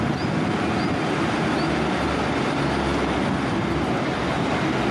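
Train running past at close range, a steady, heavy noise with no pauses.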